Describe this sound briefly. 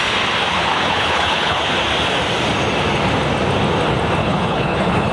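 Jet engines of a taxiing Boeing 737 airliner running steadily.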